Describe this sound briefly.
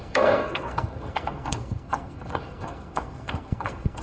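A hammer knocking a long tow-hook bolt down out of a Ram 1500's frame. There are a few scraping sounds early.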